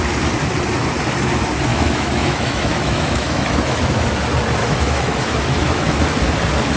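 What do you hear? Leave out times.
Small waterfall on a river.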